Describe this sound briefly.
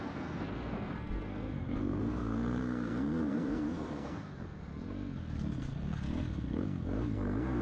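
Husqvarna FC 250's single-cylinder four-stroke engine revving up and down repeatedly through the gears as the bike accelerates and slows on a motocross track, heard close up from an onboard camera.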